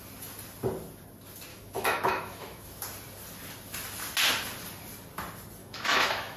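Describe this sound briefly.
Sheets of printed paper being picked up and leafed through.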